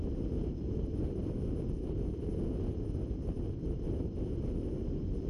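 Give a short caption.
Car driven at speed around a racetrack.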